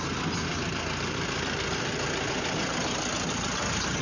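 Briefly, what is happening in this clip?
Steady background rumble and hiss with no speech and no distinct events.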